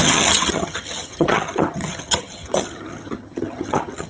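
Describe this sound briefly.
Unboxing handling noise: a cardboard box and its packing torn open, with paper and packaging crinkling and rustling.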